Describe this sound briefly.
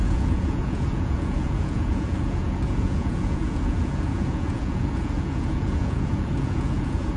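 Steady low rumble of a car heard from inside its cabin, with engine and road noise and no sharp events.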